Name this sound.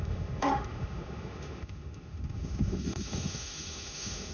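frying butter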